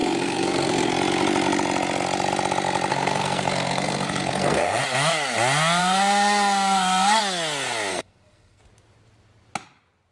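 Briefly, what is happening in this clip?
Husqvarna 550 XP two-stroke chainsaw running wide open as it bores into a tree trunk.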